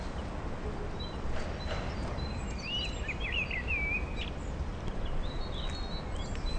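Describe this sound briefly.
Outdoor ambience: small birds chirping on and off over a steady low rumble.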